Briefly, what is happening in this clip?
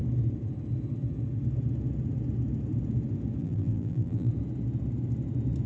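Steady low drone inside an airliner cabin in flight: engine and airflow noise heard from a window seat.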